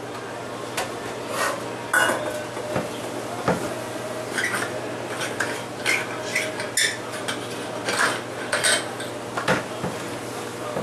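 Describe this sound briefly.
Scattered clinks and taps of glass and metal as a ceiling light's cut-glass globe is handled and the bulb is unscrewed from its socket by hand.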